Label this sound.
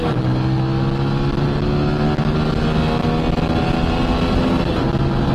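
motorcycle engine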